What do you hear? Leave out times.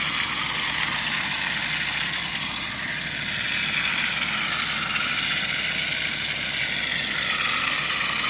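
Compressed-air mortar hopper gun spraying cement mortar.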